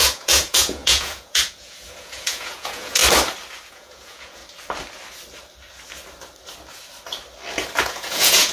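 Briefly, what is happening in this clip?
Shiny wet-look leggings fabric being handled and torn.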